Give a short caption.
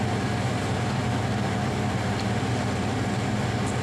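Electric fan running with a steady hum, with a few soft clicks from eating.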